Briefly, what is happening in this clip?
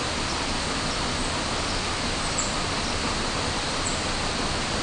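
Steady woodland ambience.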